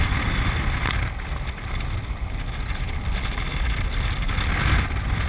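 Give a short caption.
Land yacht sailing across a dry lake bed: wind rushing over the camera microphone and steady rolling noise.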